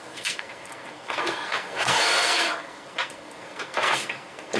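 Handling noises from small plastic toy pieces and bowls: scattered clicks and rustles, with a louder rustle lasting under a second about two seconds in.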